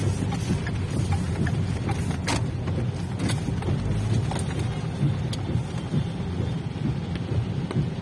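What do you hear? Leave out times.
Steady low rumble of a car driving, heard inside the cabin.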